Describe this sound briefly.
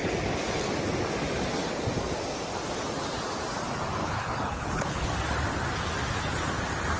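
Surf breaking and washing on a beach as a steady rushing hiss, with wind buffeting the microphone in low rumbles.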